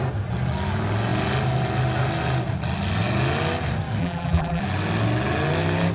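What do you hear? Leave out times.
Several demolition derby cars' engines revving.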